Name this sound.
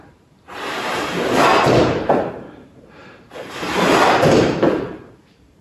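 breathing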